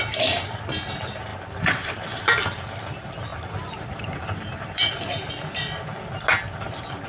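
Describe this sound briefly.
Handfuls of soaked rice dropped from a stainless steel bowl into a steel mixer-grinder jar, with sharp clinks and short clattering of wet grains and metal, in several separate bursts.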